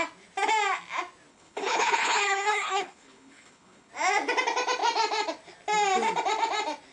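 Baby laughing hard in five high-pitched bouts, each about a second long, with short pauses between.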